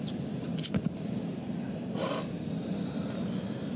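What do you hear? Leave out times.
Camp stove burner running steadily under a cooker of rice, with rustling and a few sharp clicks and knocks as things are handled and set on the cooker.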